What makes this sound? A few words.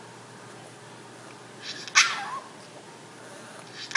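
dog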